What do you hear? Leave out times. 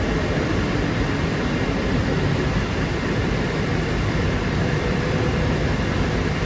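Inside a 2006 New Flyer electric trolleybus under way: a traction-motor whine rises and falls with the bus's speed over a steady road rumble.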